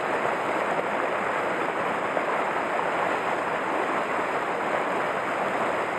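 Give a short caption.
A mountain stream rushing over rocks in a small cascade: a steady rush of white water.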